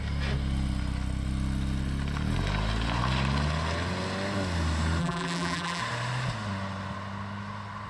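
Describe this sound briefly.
Audi S3's 2.0-litre turbocharged four-cylinder engine running under way, heard from inside the cabin.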